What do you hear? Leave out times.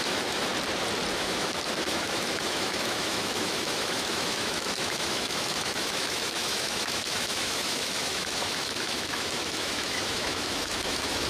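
Heavy rain falling: a faint, even hiss with scattered sharp ticks of single drops.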